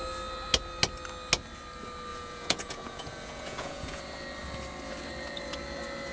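Light aircraft cockpit on the ground: a faint whine slowly falling in pitch, with four sharp clicks between about a half and two and a half seconds in.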